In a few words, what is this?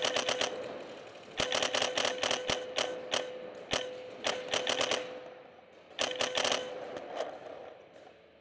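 paintball gun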